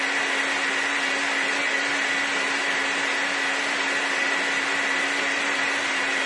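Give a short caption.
NutriBullet Rx blender motor puréeing strawberries and lemon juice.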